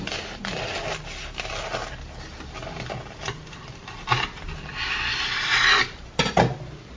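A kitchen knife sawing through the crisp breadcrumb crust of an air-fried scotch egg, giving a rasping crunch in two spells, with a few sharp knocks about four and a half and six and a half seconds in.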